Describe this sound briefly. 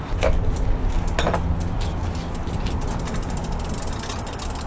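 Metal clinks and knocks of a wire roasting rack clamped around a roasted whole pig as it is set down and handled on a table.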